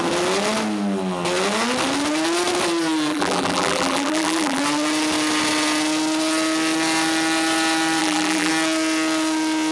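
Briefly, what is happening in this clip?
Pickup truck's engine revving in quick blips.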